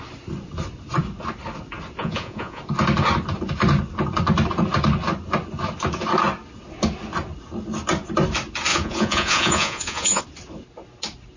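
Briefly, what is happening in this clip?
Coax cable connectors being unscrewed and pulled off the rear panel of a ham radio amplifier.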